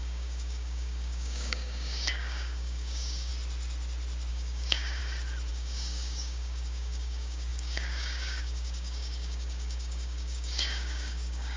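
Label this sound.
colored pencil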